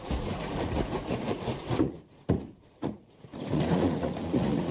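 A plastic bag of ice cubes rattling and crackling as it is handled and torn open over a filling bathtub, with a sharp knock about two seconds in and a couple of lighter clicks after it.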